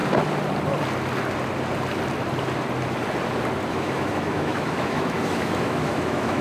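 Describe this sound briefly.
Four Yamaha outboard engines droning steadily as their boat runs through rough surf, over a constant hiss of wind and waves.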